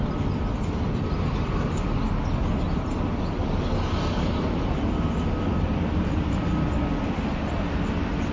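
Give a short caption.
Steady outdoor street ambience: a constant low rumble and noise with no sharp events.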